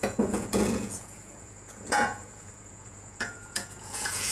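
Steel cookware clattering as soaked rice is pushed off a steel dish into a cooking pot: a few light knocks, then one loud sharp clank about one and a half seconds in and a ringing knock a little later. A short hiss comes near the end.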